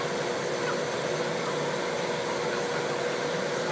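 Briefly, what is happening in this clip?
Electric nail drill running steadily with a constant mid-pitched whine, its bit filing along the edge of a toenail.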